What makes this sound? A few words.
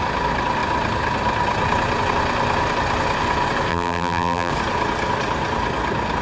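truck engine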